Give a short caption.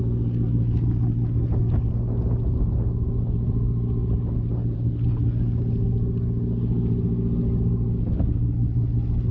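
Boat engine running steadily under way, a constant low drone with the rush of water and wind over it.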